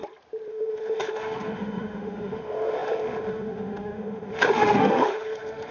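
Sea water sloshing and splashing, with a steady humming tone running under it, and a louder surge of water about four and a half seconds in.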